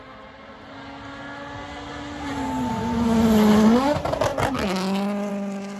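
Rally car engine at full throttle, approaching and passing. Its pitch dips and climbs as it nears, and it is loudest about four seconds in, with a quick run of sharp cracks as it goes by. Then the engine note drops lower and fades as it heads away.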